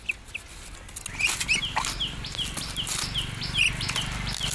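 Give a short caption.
Short, high bird chirps repeat through the clip, with scattered sharp clicks.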